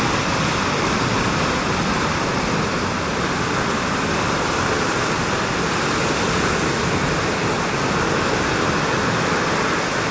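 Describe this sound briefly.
Ocean surf breaking over a shallow reef: a steady rushing wash that slowly swells and eases.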